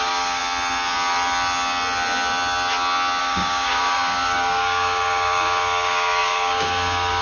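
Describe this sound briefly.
Electric hair clippers running with a steady buzz while cutting hair, with a few light taps scattered through.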